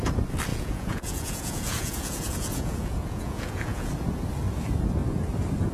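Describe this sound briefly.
A large RC model plane's gasoline engine running on the ground, its propeller blast buffeting the microphone so that it comes through mostly as steady, heavy wind noise.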